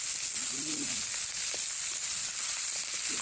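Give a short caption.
Sliced onions and whole spices sizzling in hot oil in a kadhai, with a steady hiss and light scraping clicks as a spatula stirs them.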